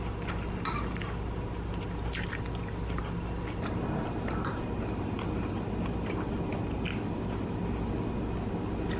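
Close-up chewing while eating grilled pork and rice, with several sharp clicks of metal chopsticks on the dishes, the loudest about one and two and a half seconds in, over a steady low hum.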